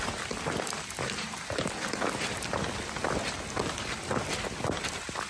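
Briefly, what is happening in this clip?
Light rain falling, with scattered irregular drop ticks and the footsteps of people crossing a wet road.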